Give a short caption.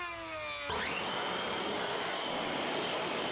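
Corded rotary tool with a cutting wheel cutting off a mounting tab. Its motor whine dips and rises in pitch as the wheel bites.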